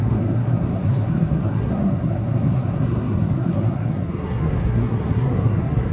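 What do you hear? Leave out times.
Steady low rumble of cabin noise aboard a Boeing 747-400 airliner: engine and airflow noise heard from inside the passenger cabin.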